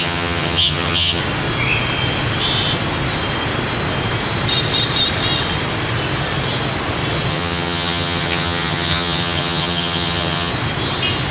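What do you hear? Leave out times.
Dense rush-hour street traffic, mostly motorbikes: a steady mass of engine and road noise with frequent short, high-pitched horn beeps.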